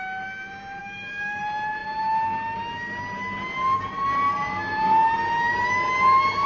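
Opening of a symphonic progressive rock track: one sustained tone gliding slowly upward in pitch by about an octave and growing steadily louder.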